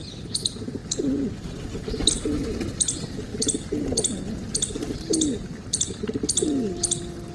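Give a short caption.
A flock of pigeons cooing, many low throaty calls overlapping.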